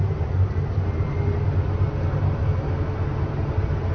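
Self-propelled crop sprayer's engine running steadily under way, heard inside the cab as an even low drone with a steady hiss of cab and travel noise.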